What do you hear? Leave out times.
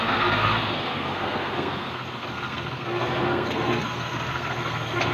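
REO 6x6 truck's engine running at a steady idle.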